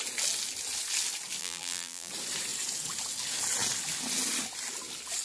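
Strong jet of water from a pump-fed pipe spraying onto a buffalo's hide and splattering on the ground, a steady hiss of spray.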